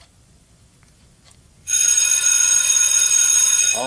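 Electric bell ringing steadily, signalling that time is up on the test. It cuts in suddenly about halfway through, after a quiet room with faint small clicks.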